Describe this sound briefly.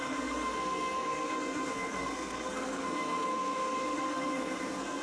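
Renovator carpet brushing machine running steadily as it is pushed across carpet: an electric motor with a constant whine over the rumble of its brushes on the pile.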